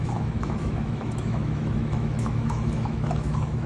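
Horses' hooves walking on a dirt barn-aisle floor: soft, uneven steps, over a steady low hum.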